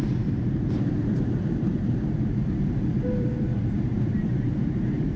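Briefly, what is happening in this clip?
Steady low roar of a Boeing 777-200ER's Rolls-Royce Trent 892 engines and the rushing airflow in flight, heard inside the cabin from a window seat by the wing.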